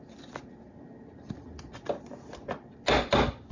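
Trading cards being handled: light scattered clicks and taps, then two loud swishes close together near the end as cards slide against each other.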